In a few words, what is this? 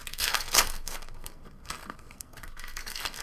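foil wrapper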